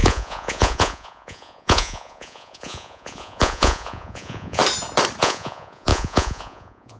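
Rapid pistol fire from a Tanfoglio pistol, about twenty shots mostly in quick pairs with short pauses between them, during a practical-shooting stage.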